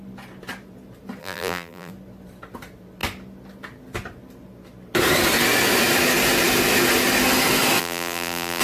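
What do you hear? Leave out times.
Scattered clicks and knocks of plastic parts being handled.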